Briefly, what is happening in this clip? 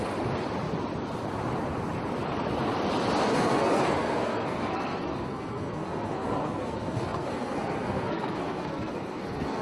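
Bay of Bengal surf, shallow waves washing in and breaking.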